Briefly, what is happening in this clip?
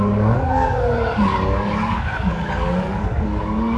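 Hyundai Genesis Coupe's 3.8 V6 drifting.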